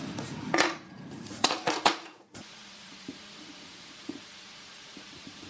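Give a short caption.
A steel hand chisel paring and scraping wood from the bottom of a notch in a pine board, with sharp clicks and knocks as it strikes the wood.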